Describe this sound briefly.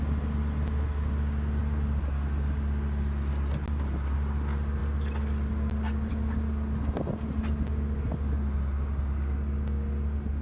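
An engine running steadily at a constant speed, a loud low hum.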